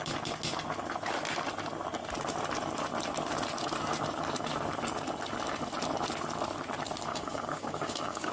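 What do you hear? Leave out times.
A pot of pumpkin and fish soup bubbling at a steady rolling boil.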